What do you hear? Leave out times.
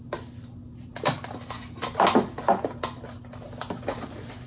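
Irregular clicks, taps and rustles of a power cable and an Echo Dot smart speaker being handled and set down on a desk.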